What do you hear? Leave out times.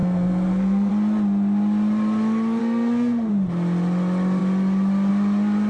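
Renault Clio 2 RS's 2.0-litre four-cylinder engine, heard from inside the cabin, pulling hard round a race track.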